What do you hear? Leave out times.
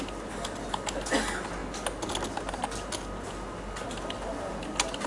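Computer keyboard being typed on, a run of irregular key clicks as a short configuration file is entered in a text editor.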